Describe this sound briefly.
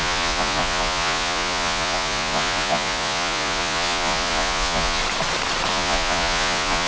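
Steady light rain falling on rainforest foliage, with scattered drops ticking close by.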